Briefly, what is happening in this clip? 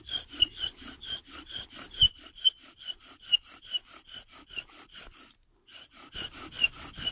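Bow drill fire-making: a wooden spindle spun back and forth by a corded bow, squeaking and grinding in its wooden hearth board in a steady rhythm with each stroke, friction meant to heat the wood dust into a coal.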